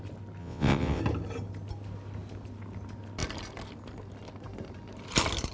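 Kitchen cookware clattering: a glass pot lid and a spatula clinking against a pan three times, about a second in, at about three and a half seconds and near the end.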